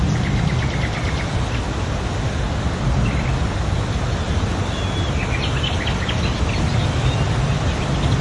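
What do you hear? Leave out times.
Leaves rustling in a steady wind, with short bird chirps and calls scattered throughout.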